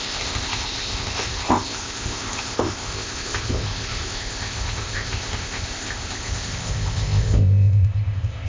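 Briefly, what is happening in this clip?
Fisher & Paykel WL8060P1 top-load washing machine mid-cycle.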